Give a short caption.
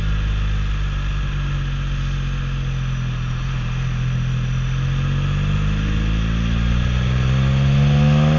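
Can-Am Spyder F3-S's Rotax 1330 cc inline-three engine, heard from the rider's seat while under way.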